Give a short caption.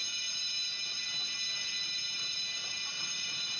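Steady, loud, high-pitched squeal with many ringing tones from the steel wheels of a small 0-4-0 saddle tank steam locomotive grinding round the sharply curved dock track as it moves slowly.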